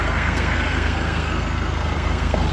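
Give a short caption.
Steady road noise from car traffic on the road, an even hiss with a constant low rumble underneath.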